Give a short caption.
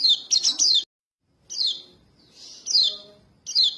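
Recorded begging calls of young white-eyes (kecial kuning) calling for their parents, a lure call used to draw adult white-eyes.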